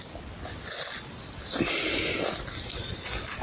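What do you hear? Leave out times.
Nylon tent fabric rustling and handling noises as the tent door is opened, in short irregular bursts.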